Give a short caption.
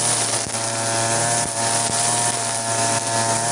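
Backpack brush cutter's small petrol engine running at high speed, spinning a trimmer head with 2.4 mm nylon line that cuts through grass with many sharp ticks and crackles. The engine note holds steady, wavering slightly as the line meets the grass.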